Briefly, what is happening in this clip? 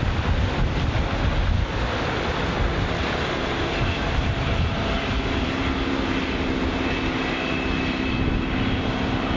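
MerCruiser 5.0 MPI V8 sterndrive engine of a sports cruiser running at speed, a steady engine tone over the rush of water off the hull and wind buffeting the microphone.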